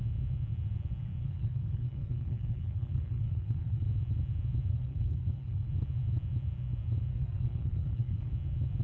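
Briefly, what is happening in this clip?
Steady low rumble over a faint hiss on an outdoor wildlife camera's live audio feed, with nothing standing out from it.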